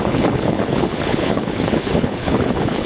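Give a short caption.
Suburban electric train running on the rails, heard from a window inside the car: a dense, steady rumble and rattle of the wheels, with wind buffeting the microphone, as the train pulls in along a station platform.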